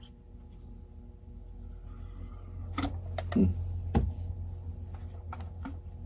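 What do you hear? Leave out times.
Scattered light clicks and knocks of plastic and metal chainsaw parts and small tools being handled on a workbench during a teardown.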